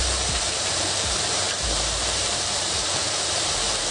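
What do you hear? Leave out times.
Lamb chops sizzling on a hot ridged grill pan: a steady, loud hiss.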